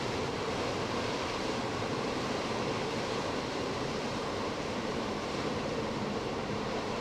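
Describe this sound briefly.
Bow wave of a passing cargo ship: water rushing and splashing steadily as the hull pushes through the canal.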